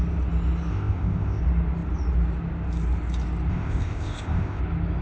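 Steady low background hum, with faint rustling of gloved hands sifting moist compost in a worm bin and lifting out worms, a few soft scrapes about two and a half to three and a half seconds in.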